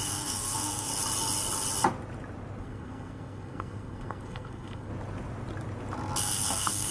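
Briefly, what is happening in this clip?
Ultrasonic cleaner bath running in bursts.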